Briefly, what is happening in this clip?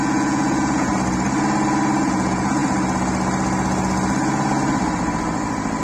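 Hanix H08 mini excavator's engine running steadily.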